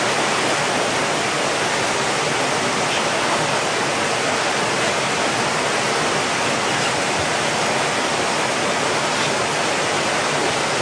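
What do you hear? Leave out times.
Whitewater rapids rushing below a small river falls: a loud, steady hiss of churning water with no break.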